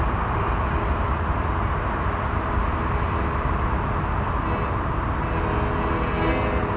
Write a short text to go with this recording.
far away from the other activities on the field, a woman is practising on the accordion. further crickets and noise of the nearby autobahn. (SD702 DPA4060)